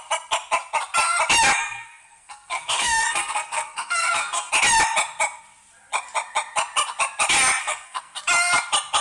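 Chicken clucking in fast runs of short notes, each run broken by a louder, drawn-out squawk, four times over. The sound stops abruptly near the end.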